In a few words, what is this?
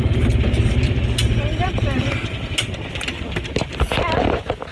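golf cart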